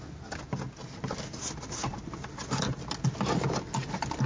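Hands handling the BMW 7 Series' metal AM/FM tuner case and the trim around it: irregular light clicks, taps and rattles that grow busier about two seconds in.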